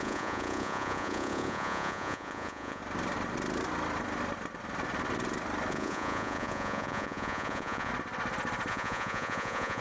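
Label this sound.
golf cart engine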